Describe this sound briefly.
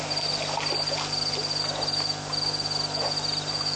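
Crickets chirping in a steady rapid pulsed trill, with scattered soft splashes and knocks from elephants drinking at the waterhole.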